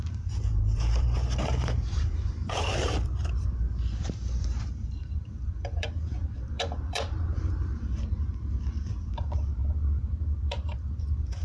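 Handling of a cardboard box and a metal guitar distortion pedal: rustling and scraping in the first few seconds, then three sharp clicks a little past halfway and one more near the end as quarter-inch jack plugs are pushed into the pedal's sockets.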